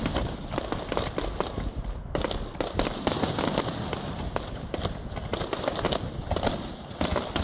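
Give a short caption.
Aerial fireworks display: many shells bursting in quick succession, nearly without pause, a dense barrage of bangs.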